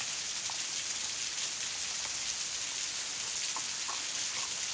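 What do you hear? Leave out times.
Steady rain falling, an even hiss with no break.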